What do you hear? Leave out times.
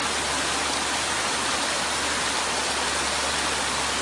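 Steady rush of water tumbling over rocks in a cascading stream.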